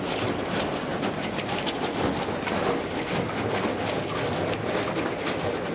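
Thin canal ice crackling as a narrowboat's steel bow breaks through the frozen surface: a dense, continuous patter of many small cracks and snaps.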